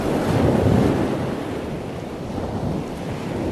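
Rushing wash of ocean surf, swelling about half a second in and then slowly easing off.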